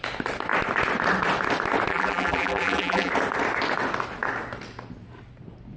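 A small audience applauding. The clapping starts right away, holds for about four seconds and dies away about four and a half seconds in.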